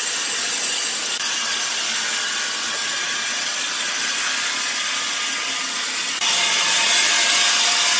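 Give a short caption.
Homemade electric horizontal band sawmill running, its band blade sawing lengthwise through a large log.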